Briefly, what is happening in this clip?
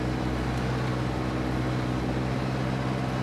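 Cessna 172's diesel aircraft engine running steadily at low speed.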